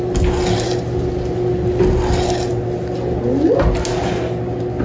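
Wooden paddle working a batch of hot white chocolate fudge across a marble slab: soft, repeated scraping and swishing strokes over a steady low hum.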